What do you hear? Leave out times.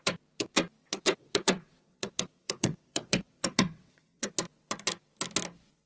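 Small neodymium magnet balls clicking as they snap onto a block built of magnet balls.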